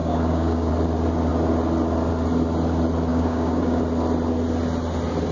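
Light aircraft's piston engine and propeller running steadily in flight, a constant drone heard from inside the cabin.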